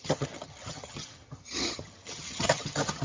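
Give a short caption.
Cardboard shipping box being opened and handled by hand: irregular rustling, crackling and knocks.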